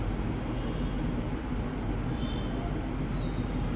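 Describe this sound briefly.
Hot air rework station blowing a steady hiss of hot air onto a phone motherboard to melt the solder while a coil is refitted.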